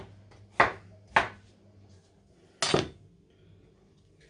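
Kitchen knife slicing a carrot into rings on a bamboo cutting board, each cut ending in a sharp knock of the blade on the wood. Three cuts come about half a second apart, and a fourth follows after a short pause.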